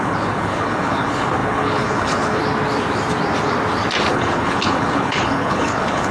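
Steady outdoor background noise with three sharp clicks in quick succession a little past the middle.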